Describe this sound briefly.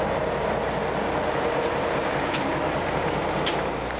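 Sportfishing boat under way: its engines drone steadily under the rush of wake water and wind, a constant loud noise.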